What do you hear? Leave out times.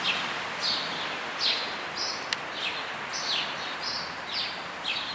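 Small songbirds chirping busily.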